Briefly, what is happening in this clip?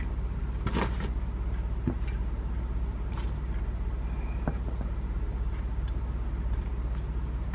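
Steady low background hum with scattered light clicks and taps of metal tongs and food set down on a ceramic plate.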